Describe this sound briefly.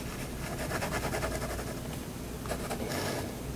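Staedtler 0.3 mm pigment liner scratching across sketchbook paper: a few longer line strokes.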